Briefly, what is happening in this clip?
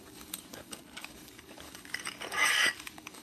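Old ceramic floor tiles clinking and scraping against one another as they are picked up from a pile and tossed aside, in about six separate clatters.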